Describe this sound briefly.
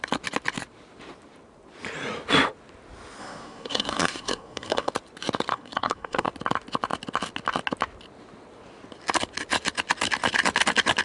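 Knife blade scraping burned char out of the bowl of a wooden spoon in runs of quick, rasping strokes, with short pauses between the runs, hollowing the bowl by burning and scraping.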